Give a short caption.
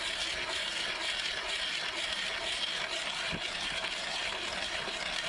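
Hand ice auger cutting a hole through thick lake ice.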